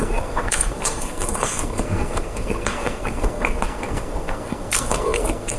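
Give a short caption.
Close-miked chewing with many sharp mouth clicks, mixed with a wooden spoon scooping and knocking in a stone pot of tofu cheonggukjang.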